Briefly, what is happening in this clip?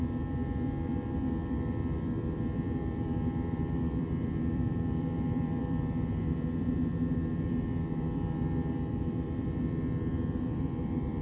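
Jet airliner's turbofan engines running steadily during the climb after takeoff, heard from inside the cabin: a constant roar with several steady hums in it.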